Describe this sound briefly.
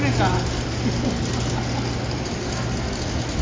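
Ambient sound of a busy covered market aisle.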